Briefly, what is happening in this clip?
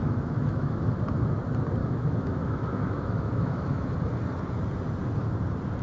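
Steady outdoor city ambience: a low rumble of road traffic, with faint voices of passers-by.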